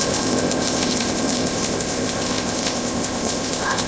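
Shielded metal arc (stick) welding arc on a steel pipe, a steady crackling sizzle as the electrode burns.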